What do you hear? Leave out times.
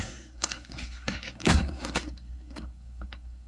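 Plastic VHS clamshell cases being handled and swapped: a handful of sharp clicks and knocks with light rustling of plastic in between.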